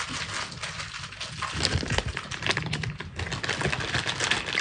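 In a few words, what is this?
wrapper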